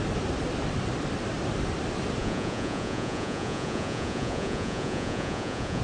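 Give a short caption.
Water rushing over a wide, stepped river waterfall of low rock ledges: a steady, even roar of falling water.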